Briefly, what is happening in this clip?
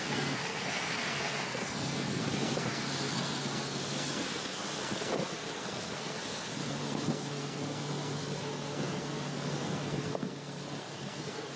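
Motorboat running with a steady low hum under the rushing of its churning wake and wind buffeting the microphone.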